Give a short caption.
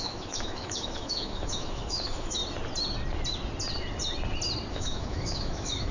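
Outdoor birdsong.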